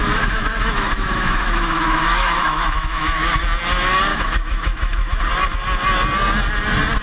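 Single-cylinder two-stroke 125cc KZ shifter kart engine running at racing speed, its pitch dipping about one and a half seconds in and climbing again as it accelerates out of the bend, with wind rumble on the onboard microphone.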